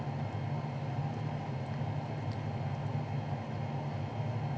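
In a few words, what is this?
plastic wrapper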